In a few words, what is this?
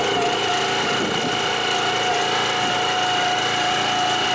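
small engine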